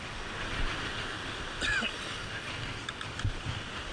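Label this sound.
surf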